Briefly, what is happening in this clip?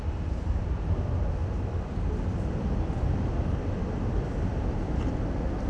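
City street noise under an elevated railway.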